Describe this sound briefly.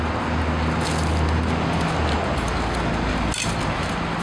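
Steel wire being bent and wrapped by hand around a wooden rake handle: light scraping and small metallic clicks.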